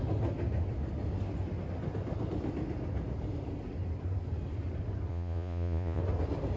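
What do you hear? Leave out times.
Norfolk Southern double-stack intermodal train's well cars rolling past, a loud, steady rumble and clatter of steel wheels on the rails.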